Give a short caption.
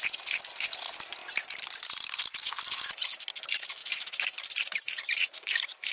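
Hand trowel scraping and tapping on wet concrete: a dense, irregular run of small scrapes and clicks.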